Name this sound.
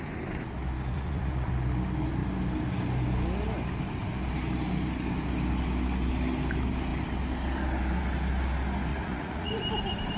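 vehicle engine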